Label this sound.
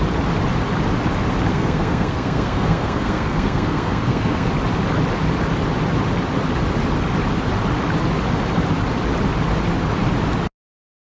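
water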